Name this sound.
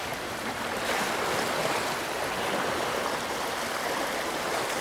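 waves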